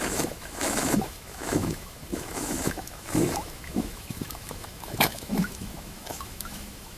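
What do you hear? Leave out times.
Red deer stag drinking from a muddy pool.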